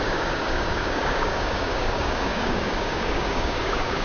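Shallow creek water running over rocks: a steady, even rushing.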